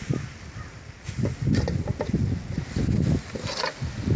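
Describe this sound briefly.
Metal ladle scraping and clinking against a metal cooking pot while a dry, crumbly egg fry is stirred.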